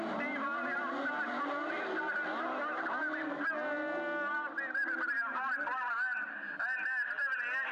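Several autograss race cars' engines revving and changing pitch as the pack races along a dirt track, the notes overlapping. A commentator's voice carries on over the engines, most clearly in the second half.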